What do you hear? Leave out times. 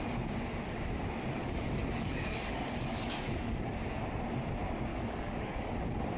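N700A Shinkansen pulling out of the station, its cars running past close by with a steady rumble of wheels and running gear that grows slightly louder.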